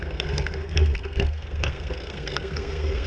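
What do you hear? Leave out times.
Bicycle riding down a bumpy trail: wind buffets the microphone as a low rumble, the bike rattles and knocks sharply over bumps, and a steady hum runs underneath.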